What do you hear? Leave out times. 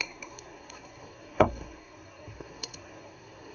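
A rodent in a plastic cone chewing food from a stainless steel bowl.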